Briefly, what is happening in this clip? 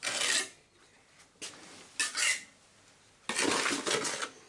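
Cut tile pieces clinking and clattering as they are handled and tried in place: a string of irregular knocks and scrapes.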